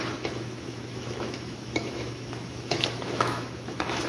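Crabs and vegetables stirred in a pot: irregular clicks and scrapes of shells and utensil against the pot, over a steady sizzle of the pan cooking nearly dry.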